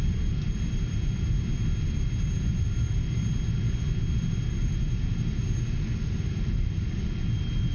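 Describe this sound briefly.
Boeing 777 cabin noise on descent: engine and airflow sound as a steady, loud low rumble, with faint steady high whine tones.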